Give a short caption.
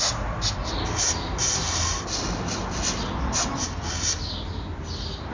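Aerosol lubricant sprayed through a straw in about ten short hissing bursts onto the rusted pivot joints of a hand punch, working oil into the seized parts.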